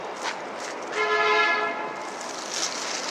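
A horn sounds once, a steady pitched tone lasting under a second, about a second in, over outdoor background noise.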